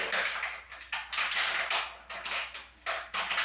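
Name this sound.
dishes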